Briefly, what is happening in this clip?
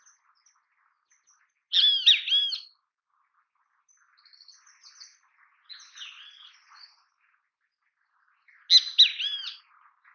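Great kiskadee calling.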